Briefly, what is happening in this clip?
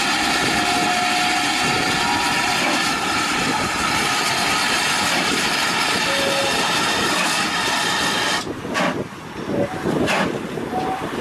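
Steam locomotive No. 9351 hissing steam.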